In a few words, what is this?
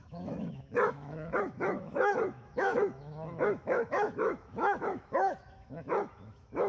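dog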